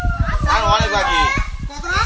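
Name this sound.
children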